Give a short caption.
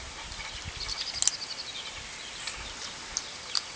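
Outdoor ambience.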